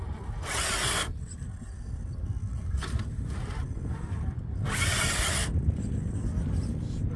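A 1/10-scale Axial SCX10 III RC crawler's electric motor and tyres spinning in three short bursts of throttle as it struggles up a steep, muddy climb, over a steady low rumble.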